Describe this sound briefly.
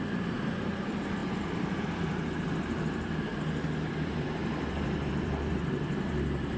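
CrossCountry Voyager diesel multiple unit running into the platform on its underfloor diesel engines.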